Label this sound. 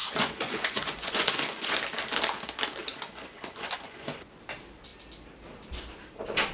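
chewing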